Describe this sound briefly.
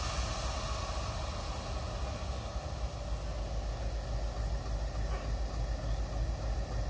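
An Indian Railways diesel locomotive's engine runs with a steady low rumble as it moves a brake van slowly.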